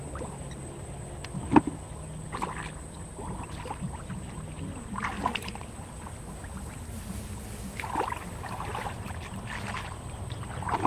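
Splashing and sloshing of shallow muddy water as a person wades and gropes for fish by hand, in several short bursts; a brief sharp splash about one and a half seconds in is the loudest.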